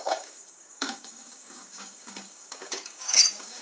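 A few scattered knocks and rustles from objects being handled close by, roughly one a second, with a louder scraping burst about three and a half seconds in.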